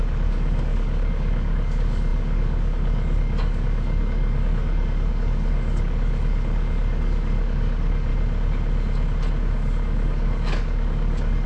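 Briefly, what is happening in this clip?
Loader engine idling steadily.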